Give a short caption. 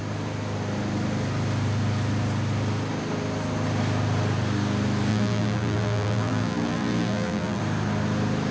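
A steady low mechanical drone, like a motor running, swelling and fading slightly.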